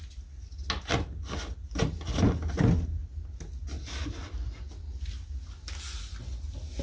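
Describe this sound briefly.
Handling noise of a plastic jug and a lidded plastic tank on a wooden crate.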